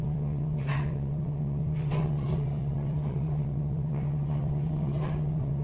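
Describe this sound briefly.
Scattered knocks, clicks and light clatter of utensils and dishes being handled on a kitchen counter, over a steady low hum.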